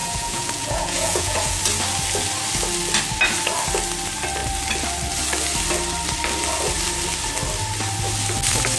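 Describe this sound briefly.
Minced garlic sizzling in hot vegetable oil in a hammered wok.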